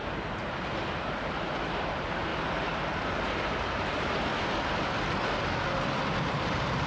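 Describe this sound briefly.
Diesel locomotive approaching and passing through the station at the head of a freight train of tank wagons.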